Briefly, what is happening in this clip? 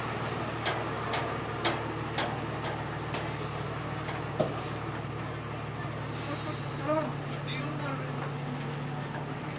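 Tata tipper truck's diesel engine running steadily close by.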